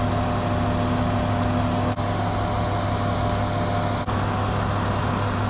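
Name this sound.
hum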